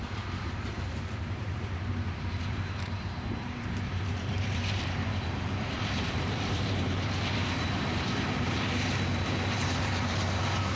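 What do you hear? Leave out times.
Freight train of hopper cars rolling past, wheels clicking and squealing briefly, over a steady low diesel drone.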